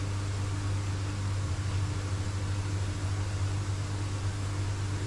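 Steady low machine hum with an even hiss over it.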